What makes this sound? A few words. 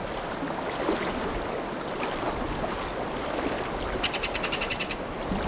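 kingfisher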